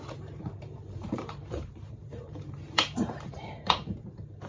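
Thin PVC wall panel being pressed flat against the wall by hand: soft rustling and taps, with two sharp clicks about a second apart past the middle.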